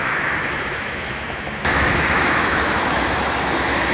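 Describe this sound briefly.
Vintage trams running on street tracks, mixed with road traffic noise.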